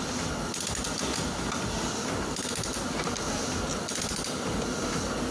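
Click-type torque wrench ratcheting as it tightens an oil filter cap: three short runs of rapid clicks about a second and a half apart, with a few single clicks between.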